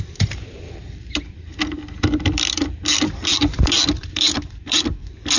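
Socket ratchet with a 10 mm socket tightening the nut of a car battery's terminal clamp, its pawl clicking in short runs of strokes. The clicks come a few at a time at first, then about two a second through the second half.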